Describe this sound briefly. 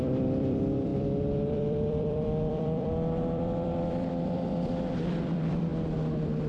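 Sport motorcycle engine heard from the rider's seat, accelerating up through the gears. Its pitch climbs and drops sharply at each upshift.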